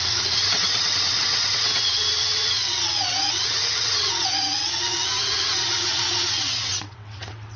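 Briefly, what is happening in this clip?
Makita 40V cordless hammer drill (HP001G) driving a 100 mm earth auger bit into stony soil.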